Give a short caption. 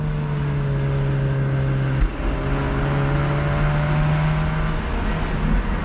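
Mazda RX-8's naturally aspirated twin-rotor Renesis engine and exhaust running under load, its note rising and falling with the revs through the bends.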